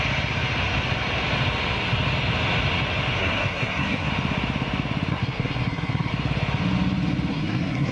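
Motorcycle engines idling close by, a fast low putter, with one growing louder near the end. Behind it runs a steady hiss, from the airliner's jet engines running on the runway.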